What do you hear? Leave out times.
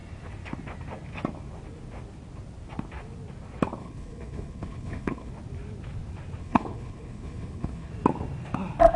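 Tennis rally on a clay court.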